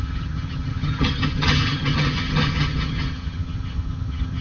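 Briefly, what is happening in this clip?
A Norfolk Southern freight train's cars rolling steadily past through a grade crossing: a continuous rumble with irregular clicks and clunks from the wheels over the rail joints.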